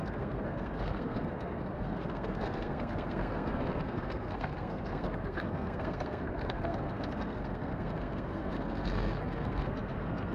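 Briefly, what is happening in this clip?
Steady wind buffeting the microphone and rolling noise from a bicycle in motion, with scattered light knocks and rattles.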